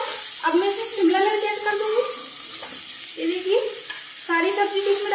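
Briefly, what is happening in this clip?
Metal spoon scraping and stirring diced potatoes in a stainless steel kadai, each stroke a squeaky scrape over a faint sizzle of frying.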